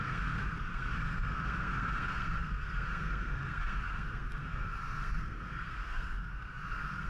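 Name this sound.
skiing wind noise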